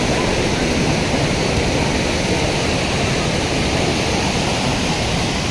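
Waterfall cascading over rock: a steady rush of falling water.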